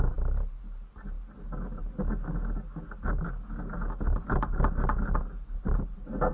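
Steel parts scraping, rubbing and clinking as a leaf spring eye is worked by hand into a welded steel shackle bracket on a bolt for a test fit. There are a few sharper metal clanks near the end.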